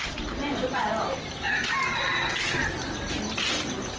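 Rooster crowing: its long, steady final note ends just after the start, followed by faint, scattered low sounds.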